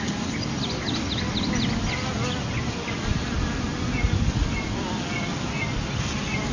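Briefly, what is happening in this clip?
Honey bees buzzing in a steady, dense hum as the workers crowd over an open brood comb, with a thin, steady high-pitched whine alongside.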